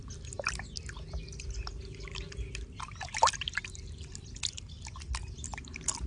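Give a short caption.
Hands washing and squeezing raw pig intestines in a bowl of water: irregular splashing, dripping and squelching.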